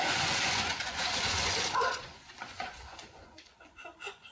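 Crumpled brown packing paper rustling and crinkling as it is handled in a cardboard box, for about two seconds, then quieter scattered rustles and taps on the box.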